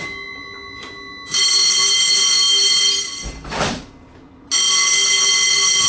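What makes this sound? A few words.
ship alarm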